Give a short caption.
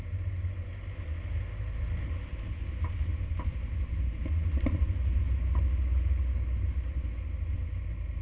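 Toyota Hilux driving on a gravel track: a steady, low, muffled rumble of engine and tyres.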